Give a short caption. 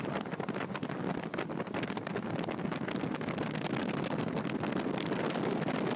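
Gyrocopter in flight: its engine and propeller run steadily under heavy wind rush on the microphone.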